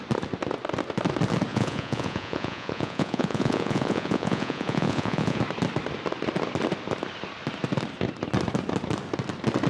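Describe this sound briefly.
Fireworks display: a dense, unbroken barrage of aerial shell bursts and crackling, many bangs in quick succession.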